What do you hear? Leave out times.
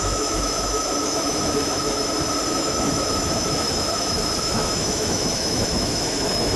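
Rhaetian Railway train on the Bernina line rolling round a tight curve, its wheels giving a steady high-pitched squeal of several held tones over the rumble of the running gear.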